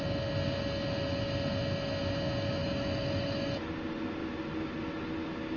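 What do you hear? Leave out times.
Eberspächer Airtronic diesel air heaters running at full power, the sound cutting between two units: the Airtronic 1 with a steady higher whine, and the Airtronic 3 with a lower steady hum.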